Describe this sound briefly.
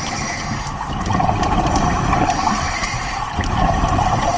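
Scuba diver breathing underwater through a regulator.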